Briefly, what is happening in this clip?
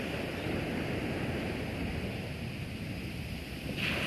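Small ocean waves breaking on the shore and washing up the beach.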